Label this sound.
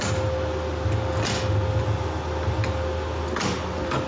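hand winch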